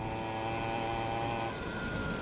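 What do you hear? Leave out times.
49cc two-stroke mini cross bike engine running under throttle while being ridden.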